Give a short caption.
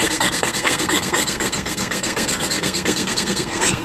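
Sharpie King Size marker's broad felt tip scrubbing rapidly back and forth on paper, filling in a solid black area with an even scratchy rubbing.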